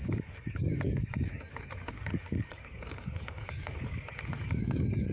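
Footsteps on a paved walkway, with irregular low thumps and knocks, over a thin, high, wavering tone that comes and goes.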